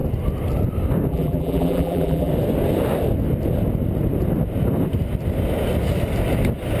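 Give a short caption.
Wind rushing over the microphone of a camera on a moving bicycle, a steady low rumble, with city street traffic beneath it.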